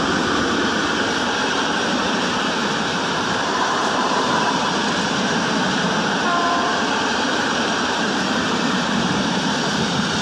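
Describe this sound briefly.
Freight train hauled by a PKP ET42 electric locomotive passing close at speed.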